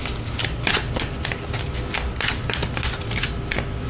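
Tarot cards being handled and drawn from a deck onto a cloth-covered table: a string of light, irregular clicks and slides of card stock.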